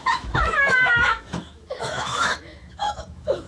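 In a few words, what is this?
laughter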